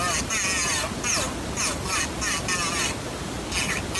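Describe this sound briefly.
A faint, distant voice in short broken stretches over low room noise.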